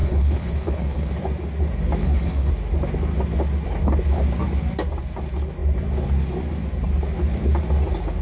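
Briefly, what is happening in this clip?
Off-road vehicle's engine running with a steady low rumble while driving, with scattered knocks and rattles from the vehicle over rough ground.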